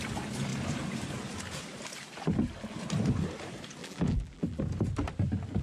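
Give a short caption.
A kayak paddled with a wooden paddle through a shallow, reed-lined channel: irregular paddle strokes in the water, with dry reeds scraping along the hull.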